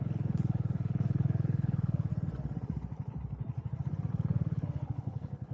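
Motorcycle engine running at low speed as the bike is ridden, with a rapid steady train of exhaust pulses. The engine is louder for the first couple of seconds, then eases off a little.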